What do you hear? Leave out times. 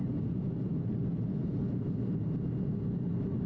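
Steady, loud cabin drone of an Airbus A330-300 airliner in flight, heard from a window seat: the rumble of its Rolls-Royce Trent 700 turbofans mixed with airflow over the fuselage, with a faint steady whine above it.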